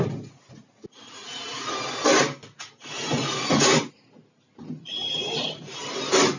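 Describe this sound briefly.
Plywood and laminated cabinet panels being handled and fitted: a series of wooden scrapes, rubs and bumps, with several sharp knocks.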